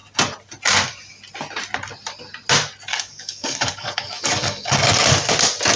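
Sharp clicks and rattling of metal and plastic parts inside a Dell desktop computer's steel case as it is taken apart by hand and its internal wires are pulled free. A few separate clicks come first, then a quick, busier run of clicking and rattling from about four and a half seconds in.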